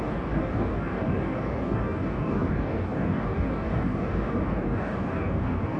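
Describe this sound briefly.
Jet airliner cabin noise: a steady, unbroken rush of air and engine drone, strongest in the low range, with no changes or distinct events.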